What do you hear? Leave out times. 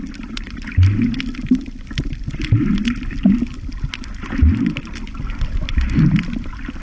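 Water heard underwater through a submerged action camera.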